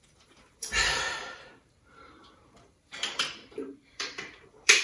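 A heavy breath out about a second in, then a run of light clicks and knocks.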